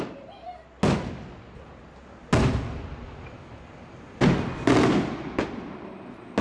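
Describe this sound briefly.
Coloured aerial firework shells bursting overhead: a run of about nine sharp bangs at uneven intervals, some of them doubling up like multi-break shells.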